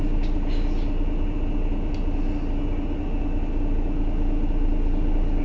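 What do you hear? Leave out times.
Mercedes-Benz Citaro city bus's engine idling with a steady hum.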